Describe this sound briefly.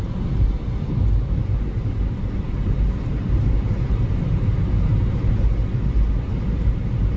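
Storm wind buffeting the microphone: a loud, continuous low rumble that surges and flickers throughout.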